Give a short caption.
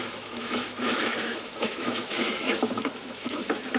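Irregular clicking and tapping as a drain inspection camera's push cable is worked forward against an obstruction in the pipe, over a steady low hum from the camera equipment.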